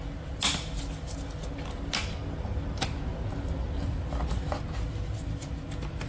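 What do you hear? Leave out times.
Light clicks and taps of door latch parts being worked by hand inside a 2018 Jeep Wrangler's rear door.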